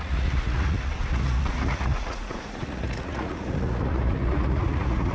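Wind buffeting the microphone over the rumble of a mountain bike rolling fast down a dirt trail, with a few faint rattles and knocks from the bike.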